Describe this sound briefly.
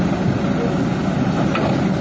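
Kobelco crawler excavator's diesel engine running steadily as it works its bucket in the river.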